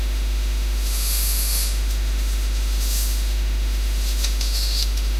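Steady low hum and hiss of the narration microphone's background. Two brief soft hisses come early on, and a single sharp click comes near the end.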